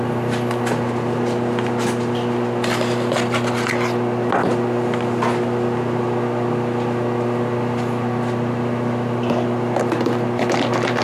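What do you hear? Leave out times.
A steady electrical hum from a kitchen appliance, with scattered knocks, taps and rustles of items handled on a stone countertop, including a cardboard cream cheese box being opened and emptied.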